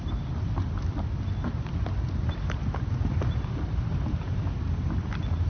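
Hooves of a three-year-old Oldenburg gelding trotting on sand: a run of soft, irregular hoofbeats over a low steady rumble.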